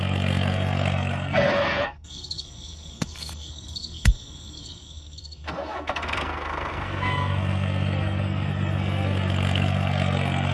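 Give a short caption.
Steady low diesel-tractor-like engine running sound for the mini tractor pulling its cultivator through sand.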